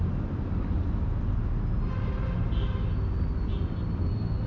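Road traffic: cars driving past with a steady low rumble, and short car-horn toots between about two and four seconds in.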